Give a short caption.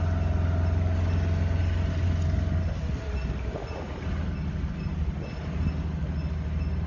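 A small river boat's engine running steadily under way, a low drone with a steady hum above it that dips slightly a few times.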